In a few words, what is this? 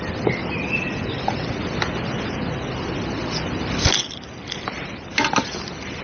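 fishing tackle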